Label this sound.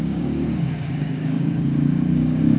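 vehicle engine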